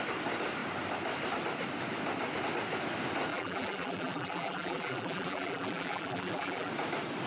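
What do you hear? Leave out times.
Freight train of fuel tank wagons rolling past, the wheels clacking steadily over the rail joints.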